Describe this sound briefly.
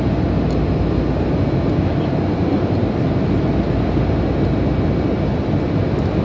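Steady, loud, low machinery rumble.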